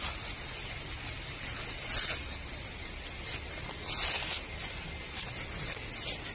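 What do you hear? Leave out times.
Rubber-tapping knife shaving a thin strip of bark along the tapping cut of a rubber tree: short scraping, tearing strokes with small clicks.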